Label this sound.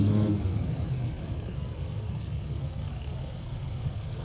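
car engine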